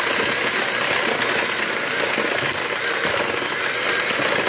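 Oster electric hand mixer running steadily, its beaters turning in flour in a stainless steel bowl, with a few short clicks over the motor's whir.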